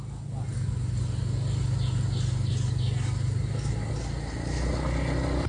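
Motorcycle engine running at low speed as the bike rides slowly closer, growing louder near the end, with a repeated high chirping in the background.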